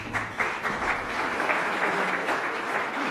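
Audience applauding, a crowd of hands clapping that thins out toward the end.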